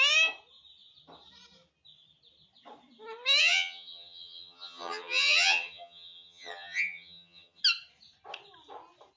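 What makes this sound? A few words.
parrot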